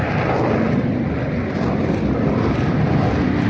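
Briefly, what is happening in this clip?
Fixed-wing airplane flying by.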